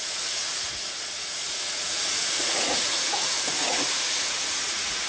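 Steady hiss of steam escaping from a steam locomotive standing at rest.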